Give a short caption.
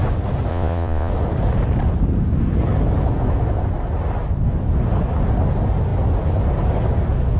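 Wind rushing over the microphone, with skis scraping across packed, groomed snow during a downhill run.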